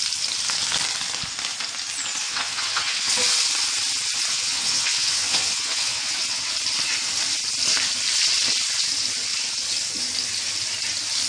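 Chilies, shallots and garlic frying in hot oil in a steel wok: a steady, dense sizzling hiss with small crackles and the odd click of a metal spatula stirring. The sizzle swells a little about three seconds in.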